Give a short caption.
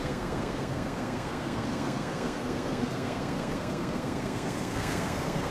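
Rushing water and wind on the microphone as a large motor yacht churns past through choppy water, throwing a heavy wake.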